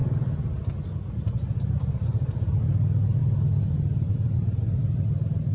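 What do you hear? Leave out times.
Steady low rumble.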